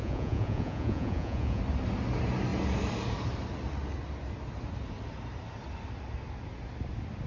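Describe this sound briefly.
New Flyer XD60 articulated diesel bus driving past in street traffic, its engine rumble building as it comes alongside.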